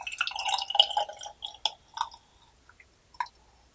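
Tea pouring through a mesh strainer into a glass pitcher: a short trickling stream with a ringing splash. It thins to separate drips after about two seconds, with one last drip near the end.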